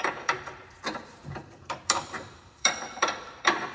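Hand ratchet clicking in short, irregular strokes, with metal clinks, as a 21 mm steering idler-arm bolt is tightened by hand.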